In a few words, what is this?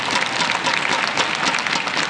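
crowd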